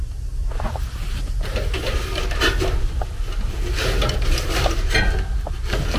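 Light irregular clatter and rubbing of a hand working inside a Rheem furnace's blower compartment, brushing wiring and sheet metal while turning the blower wheel by hand, over a low steady hum. The wheel turns freely, so the blower motor is not seized.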